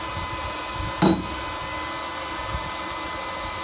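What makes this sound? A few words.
hammer on stamp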